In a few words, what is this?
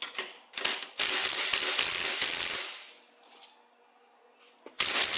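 impact wrench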